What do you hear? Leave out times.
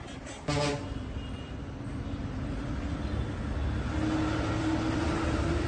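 Bus engine and road noise heard from a window seat on a moving bus.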